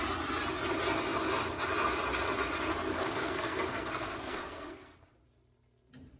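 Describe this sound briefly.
American Standard Madera commercial toilet flushed by its chrome flushometer valve.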